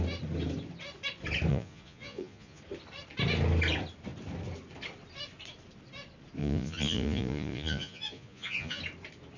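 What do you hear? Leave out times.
Aviary birds calling: parakeets give many short, sharp chirps and squawks, scattered irregularly.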